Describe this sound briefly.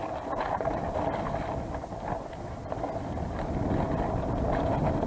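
Mountain bike riding fast down a wet, rooty forest trail: wind buffeting the microphone, tyres and frame rattling over the rough ground under a steady buzzing note.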